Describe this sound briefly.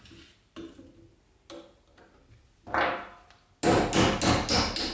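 Metal tools knocking on a steel anvil while the pins are driven out of a knife's wooden handle scales.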